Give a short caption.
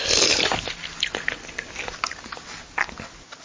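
Thin plastic food tray being crumpled and torn by hand, crinkling and crunching. A few soft rustles come first.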